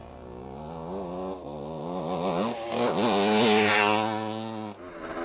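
1971 Suzuki TM400 Cyclone's 400cc two-stroke engine revving up and down under throttle as the bike is ridden on a motocross track, getting louder to a peak about three seconds in, then cutting off abruptly near the end.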